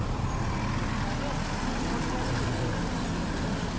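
Steady traffic noise from cars, buses and trucks idling and creeping in a jammed queue: a dense, even rumble and hiss.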